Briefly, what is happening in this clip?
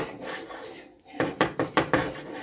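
A spoon stirring stiff, floury dough in a glass bowl: it scrapes and rubs through the dough in irregular strokes, with short knocks against the bowl. The dough is being thickened by working in the last of the flour.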